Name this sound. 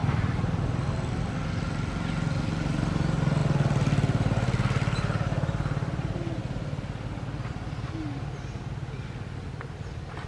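vehicle traffic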